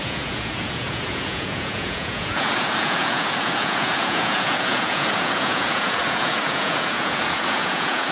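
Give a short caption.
Floodwater rushing in a swollen river: a steady, unbroken rush of water.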